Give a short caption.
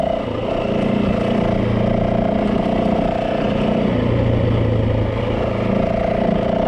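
Yamaha 450 dirt bike's single-cylinder four-stroke engine running while riding along a dirt trail.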